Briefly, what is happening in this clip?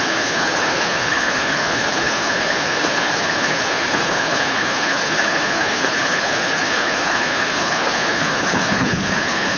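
Heavy rain pouring steadily in a thunderstorm.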